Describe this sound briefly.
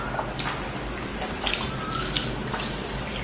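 Wet, clicky eating sounds, many short squelches and smacks: fingers mixing rice with fish curry on a steel plate, and chewing. A steady low hum lies underneath.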